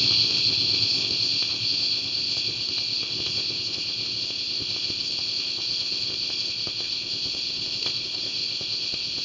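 Steady chorus of night insects, a constant high trill, with a few faint crackles from the campfire.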